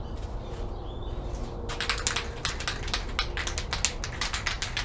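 An aerosol can of spray adhesive being shaken, its mixing ball rattling in rapid clicks, about five a second, starting about one and a half seconds in.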